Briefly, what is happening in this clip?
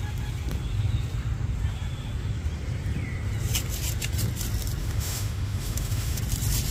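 Short bursts of rustling over a steady low rumble, from macaques shifting about on dry leaf-littered ground.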